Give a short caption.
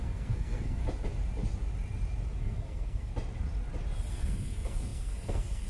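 Passenger train running, heard from on board: a steady low rumble of the wheels with occasional clicks over the rail joints.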